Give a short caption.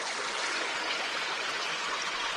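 Small creek flowing: a steady rush of running water.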